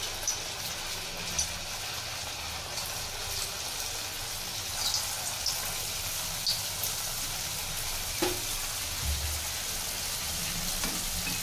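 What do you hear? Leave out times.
Dudhauri, pieces of rice-and-milk dough, deep-frying in hot oil in a metal kadhai.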